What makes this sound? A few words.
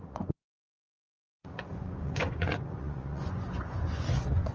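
truck cabin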